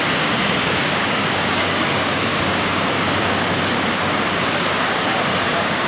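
Heavy ocean surf breaking on the beach: a loud, steady rush of water with no breaks.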